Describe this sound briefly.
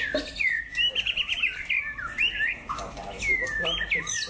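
Caged white-rumped shamas singing against one another: a run of loud, varied whistles and swooping notes.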